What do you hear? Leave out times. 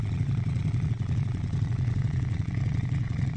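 Custom Harley-Davidson V-Rod's liquid-cooled V-twin idling steadily through a short custom exhaust.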